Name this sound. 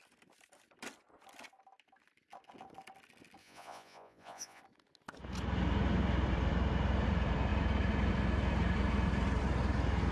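tractor engine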